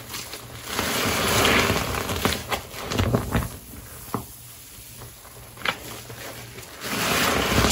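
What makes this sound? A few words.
handling noise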